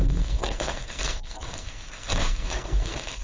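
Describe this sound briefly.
Plastic shrink-wrap being torn and crinkled off a trading-card box, in a string of irregular rustling bursts, with the cardboard box being handled.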